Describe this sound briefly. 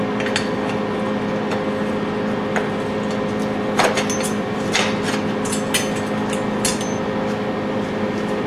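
Steel parts of a homemade hoist's boom pivot being fitted by hand.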